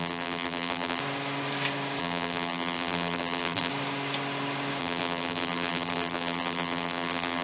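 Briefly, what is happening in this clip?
Steady machine hum with a low drone and a row of higher overtones from shop equipment, under light clicks and clinks of small metal transmission parts being handled on the bench.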